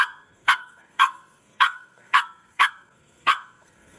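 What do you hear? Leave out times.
Bearded collie barking.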